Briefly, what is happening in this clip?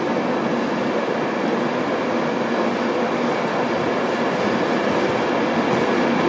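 InterCity 225 express train's Mark 4 coaches rolling past along the platform, a steady rumble of wheels on rail with a faint clickety-clack. It grows gradually louder.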